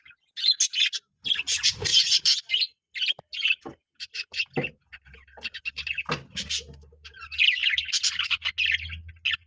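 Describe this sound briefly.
Budgerigars chirping and chattering in repeated bursts with short pauses, with squawks mixed in.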